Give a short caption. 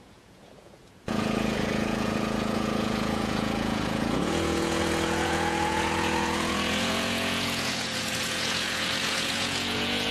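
Shoulder-slung brush cutter's small engine running at high speed as its nylon line head cuts grass, the pitch rising and dipping as the load changes.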